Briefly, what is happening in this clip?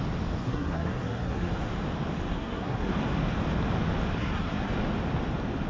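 Heavy rain on a city street with traffic: a steady hiss of rain and wet road over a low traffic rumble.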